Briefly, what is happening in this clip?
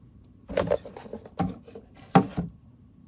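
A plastic reptile hide being handled and lifted out of a plastic enclosure: about five short scrapes and knocks.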